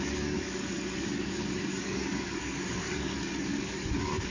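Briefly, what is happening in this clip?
Pressure washer running steadily with a rotary patio cleaner attachment spraying water over concrete paving slabs: a constant motor and pump hum under the hiss of the spray.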